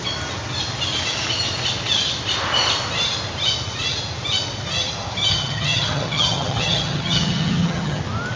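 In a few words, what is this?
animal call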